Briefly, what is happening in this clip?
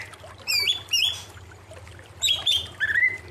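Green leafbird (cucak ijo) singing.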